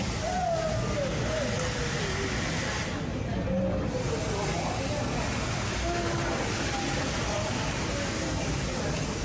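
Airport terminal ambience: indistinct, distant voices over a steady background hum, with no clear individual sound standing out.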